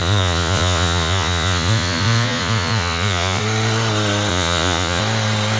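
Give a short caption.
Small petrol engine of a CY50 mini power tiller running steadily under load as its rotary tines churn moist soil.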